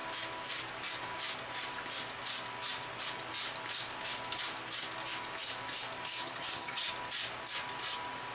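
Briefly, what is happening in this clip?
Hand trigger spray bottle squirting water onto the dry sphagnum moss of an orchid's cork-bark mount.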